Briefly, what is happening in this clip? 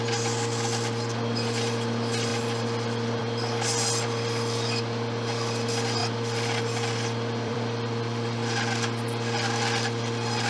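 Bandsaw running with a steady motor hum while its blade cuts a small block of butternut in a series of short cuts.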